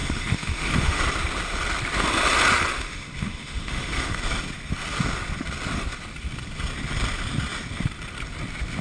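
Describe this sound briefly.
Skis scraping and hissing over packed snow on a downhill run, with wind rushing over the microphone.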